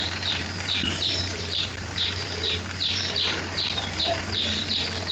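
Rhythmic high-pitched chirping from a small animal, about two or three chirps a second, over a faint steady low hum, picked up by an unmuted microphone on a video call.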